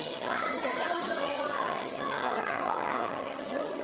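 Children's voices talking, high-pitched, in a large hall.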